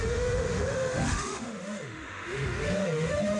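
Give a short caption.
Camera drone's electric motors and propellers whining, the pitch wavering as the throttle changes.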